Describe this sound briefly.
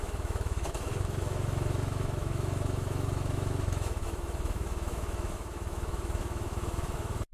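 Royal Enfield Bullet 500 EFI's single-cylinder engine running steadily at cruising speed, with wind rushing over the onboard microphone.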